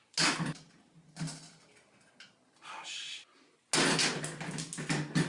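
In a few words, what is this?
clattering objects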